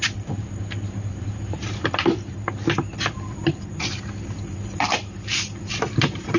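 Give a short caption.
Scattered knocks and clicks of a clear plastic jar being handled.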